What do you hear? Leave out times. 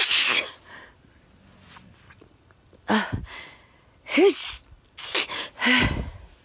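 A woman sneezing several times in a row, each sneeze a sharp burst with a voiced cry in it.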